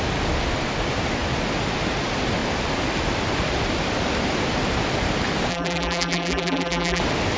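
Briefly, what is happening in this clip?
Steady rain falling, an even hiss.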